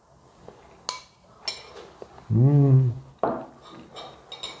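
A spoon clinking against a ceramic dessert plate several times, and the plate being set down on a wooden countertop near the end. About halfway through, a short hummed 'mmm' of someone tasting.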